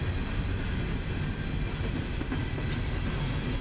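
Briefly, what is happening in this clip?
Empty steel coal hopper cars of a freight train rolling past, with a steady rumble of wheels on rail and a few faint clicks.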